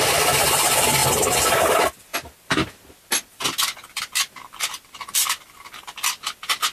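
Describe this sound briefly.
Small hand hacksaw cutting through plastic: two spells of fast sawing.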